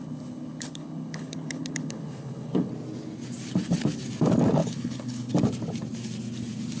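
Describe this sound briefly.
A cloth wiping and rubbing over the plastic top of a sealed lead-acid battery, with scattered light knocks and scrapes.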